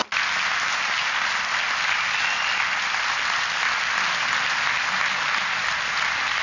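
Theatre audience applauding steadily, starting just after a brief break in the sound at the very beginning.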